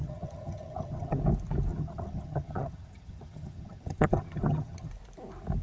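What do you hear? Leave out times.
Muffled underwater noise picked up through a camera's waterproof housing as a diver swims: low rumbling water movement with scattered clicks and knocks.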